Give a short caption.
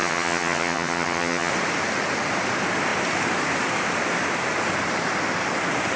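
White-water river rapids rushing steadily over rocks: a dense, even roar of fast-flowing water.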